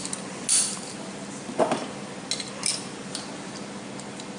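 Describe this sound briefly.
Irregular light clicks and taps of Beyblade Dynamite Belial's plastic and metal parts being handled and fitted back together, as the top is switched into high mode.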